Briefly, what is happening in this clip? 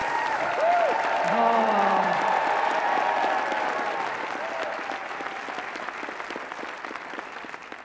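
Studio audience applauding, with cheering voices rising and falling over the clapping.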